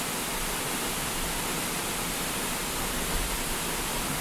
台灣宜蘭縣南澳鄉東岳村 - 新寮瀑布 xin liao waterfall